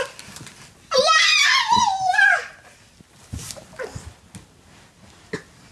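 A toddler's long, high-pitched wail that falls in pitch, followed by a few light knocks.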